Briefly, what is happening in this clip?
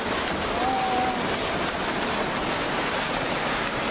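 Tsunami surge sweeping through a town: a steady, loud rush of water and debris.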